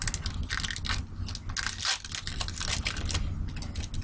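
Foil trading-card pack wrapper crinkling and crackling as it is torn open and handled, with a louder crackle about two seconds in.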